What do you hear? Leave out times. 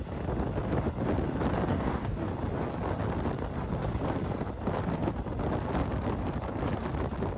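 Wind buffeting the phone's microphone: a steady, heavy rushing noise.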